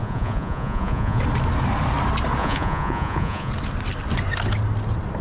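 A vehicle passing over a steady low rumble, its noise swelling and fading about halfway through. Scattered light clicks and clinks come as the magnet rope and magnet are handled on the concrete.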